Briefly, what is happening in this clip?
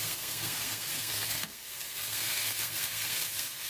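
Chicken pieces frying in hot butter in a pan, a steady sizzle. A handful of sharp knife taps on a plastic cutting board, irregularly spaced, as mushrooms are sliced.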